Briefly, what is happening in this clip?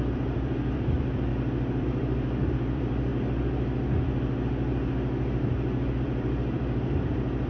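Laser engraver running while it burns a design into a wooden board: a steady machine hum from its cooling fan and air assist, with a constant low tone, as the stepper motors move the laser head back and forth.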